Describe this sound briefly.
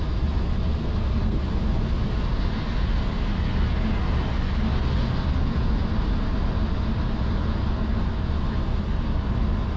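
Steady tyre and road noise heard from inside the cabin of a Tesla electric car cruising on a snowy highway, a low rumble with no engine note.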